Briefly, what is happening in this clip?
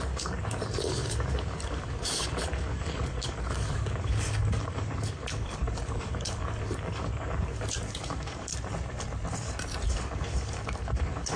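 Metal spoon scooping soup from a ceramic bowl: scattered light clinks and small liquid sounds over a low steady hum.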